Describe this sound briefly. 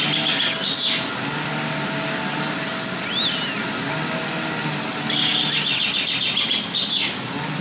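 Small birds calling.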